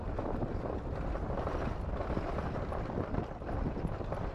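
Bajaj Pulsar 220 motorcycle riding over a rough, stony dirt track: a steady rumble and rattle of tyres and chassis on loose rocks, mixed with wind buffeting the camera microphone.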